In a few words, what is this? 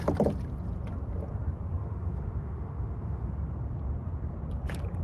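pouring water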